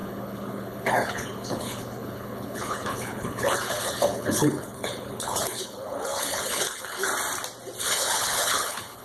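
Bath water splashing as a plastic container is dipped into a bathtub, then water poured from it over a baby's head to rinse the hair, loudest as the pour runs off near the end.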